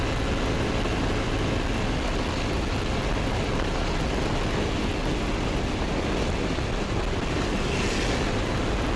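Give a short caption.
Loud steady wind rush on the microphone with engine and road noise from a Yamaha scooter riding at speed.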